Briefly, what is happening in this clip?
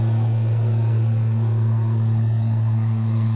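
Indian Railways electric locomotive and passenger coaches passing close by.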